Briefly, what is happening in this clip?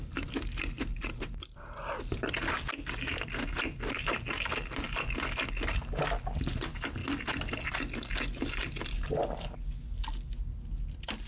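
Close-miked chewing of Spam and egg-roll kimbap coated in creamy carbonara sauce: steady wet, crunchy mouth sounds.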